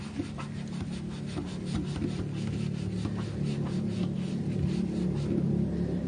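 Hands wiping and rubbing the plastic body of a Hubsan Zino drone with a tissue, with soft rubbing and a few light clicks and taps. Under it runs a steady low hum that grows a little louder in the second half.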